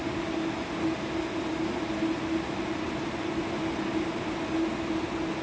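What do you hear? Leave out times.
Steady hum of a metro train standing at a platform, an 81-726.1 "Baltiets" car, with one constant mid-pitched tone over even background noise from its onboard equipment running while it waits with the doors open.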